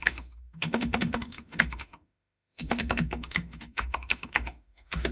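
Typing on a computer keyboard: rapid keystrokes in four short runs with brief pauses between them.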